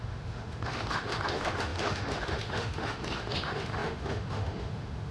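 Small audience applauding, a scattered patter of hand claps that starts about half a second in and fades out near the end.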